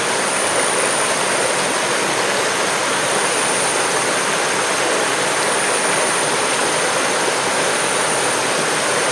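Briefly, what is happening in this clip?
Stream water running steadily, an even, unbroken rush of flowing water.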